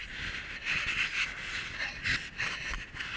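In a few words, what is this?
footsteps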